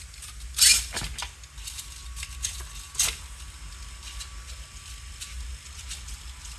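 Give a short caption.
Small hobby servos of a 3D-printed desktop robot arm moving it to grab a ball: faint scattered ticks and clicks.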